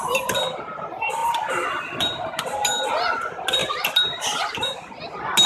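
Indoor playground din: overlapping children's voices and chatter, with frequent sharp clicks and short high-pitched clinks and pings throughout.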